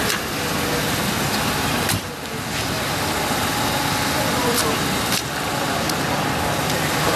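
Steady outdoor motor-vehicle noise, a car running nearby or passing traffic, with indistinct voices. Several sharp clicks cut through it, the loudest about one and a half seconds in.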